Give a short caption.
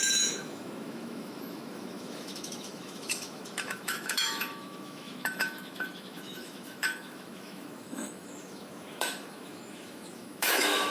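Hammer blows on a steel socket and bar set against a car's front wheel hub, driving the hub out of the wheel bearing in the steering knuckle. Irregular light metallic taps with a few heavy, ringing strikes.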